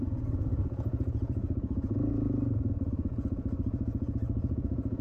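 Dirt bike engine heard from the rider's seat, picking up revs briefly twice, near the start and about two seconds in, then running at low revs with a fast, even pulse while rolling slowly.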